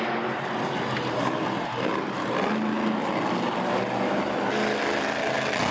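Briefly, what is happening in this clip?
Monster truck engines revving hard through wheelies, the pitch swelling and dropping with the throttle.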